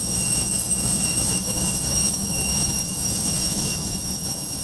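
Aircraft jet turbine running steadily: a high whine made of several steady tones over a low rumble.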